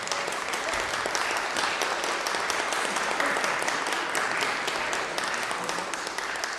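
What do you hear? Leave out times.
Congregation applauding the choir.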